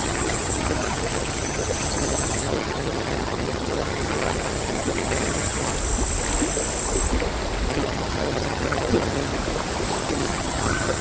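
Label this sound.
crickets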